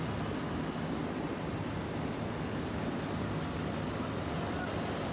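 Combine harvester unloading paddy through its auger spout into a trailer: a steady, loud rush of grain pouring, with the combine's engine running underneath.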